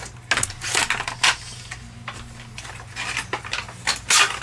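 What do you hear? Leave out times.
Model train box and packaging being handled as a locomotive is packed back: a few sharp clicks and knocks.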